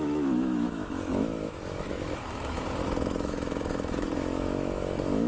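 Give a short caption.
KTM 300 TPI two-stroke enduro engine under hard throttle on a sand climb.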